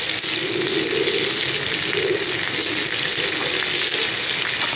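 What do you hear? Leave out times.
Butter sizzling in a steel frying pan over a wood fire.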